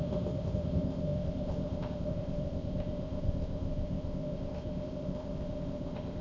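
MTR K-stock electric train running, heard from inside the passenger car: a steady low rumble of wheels on the track with a constant hum over it.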